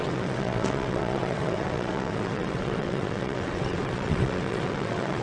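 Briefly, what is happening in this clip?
Steady vehicle noise: a low, even engine hum under a constant rush of noise.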